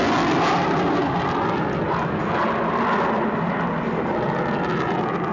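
Loud jet noise from an F-15 Eagle's twin Pratt & Whitney F100 turbofans as the fighter passes and flies away, the hissing top end dulling over the first couple of seconds as it recedes.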